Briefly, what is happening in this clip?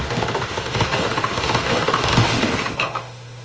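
Hands and sculpting tools working polymer clay: soft rubbing and scraping in several stretches.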